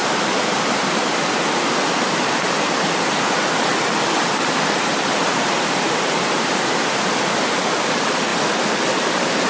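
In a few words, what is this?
waterfall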